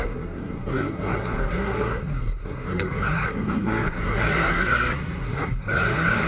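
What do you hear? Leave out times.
Can-Am race quad's engine revving hard at racing speed.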